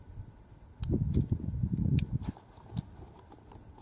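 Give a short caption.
Scattered light clicks and knocks of shotgun gear and shells being handled on a wooden bench.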